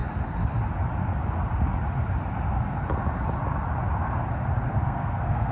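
Steady low outdoor rumble with no distinct source, with one faint click about three seconds in.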